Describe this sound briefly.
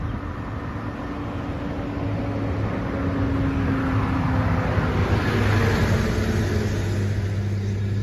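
Motor vehicle sound: a steady low engine hum.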